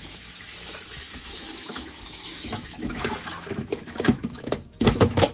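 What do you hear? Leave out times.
Tap water running into a stainless steel bowl of baby potatoes in a sink, while hands rub and slosh the potatoes. Frequent short knocks of the potatoes against each other and the bowl.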